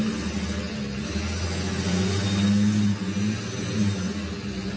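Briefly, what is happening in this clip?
Cummins ISBe 6.7 six-cylinder turbodiesel of a 2017 Agrale MT17.0 LE city bus, heard from on board.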